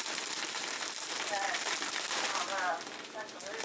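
Clear plastic bag crinkling as it is handled around a padded travel bag, with one sharp crackle about two seconds in.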